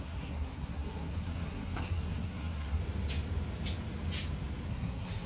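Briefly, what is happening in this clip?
Small handling sounds on a work surface: two knocks.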